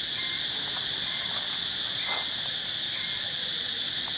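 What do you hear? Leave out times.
Steady high-pitched drone of an insect chorus, with faint short chirps scattered through it.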